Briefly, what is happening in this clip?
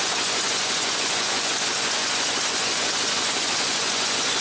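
Radial engine of a Spirit of St. Louis replica monoplane running steadily on the ground during a pre-flight engine run, with a steady rushing noise over the faint engine tone.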